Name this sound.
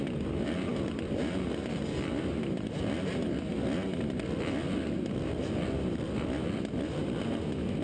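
dirt bike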